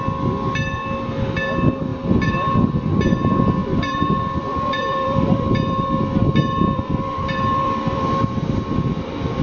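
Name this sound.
locomotive bell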